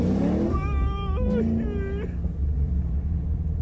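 Car engine rising in pitch as it accelerates hard, over a steady deep drone heard inside the cabin. A man lets out two high-pitched frightened wails, about a second in and again around two seconds.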